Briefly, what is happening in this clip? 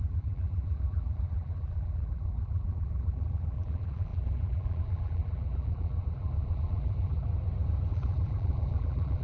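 Diesel engines of GE C40-8M and C44-9W freight locomotives (V16 FDL engines) running with a steady low throbbing rumble that grows gradually louder as the train approaches.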